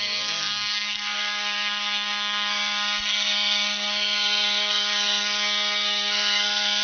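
Handheld electric power tool cutting into balsa wood core, running steadily at an even pitch. Near the end it is switched off and its pitch falls as it spins down.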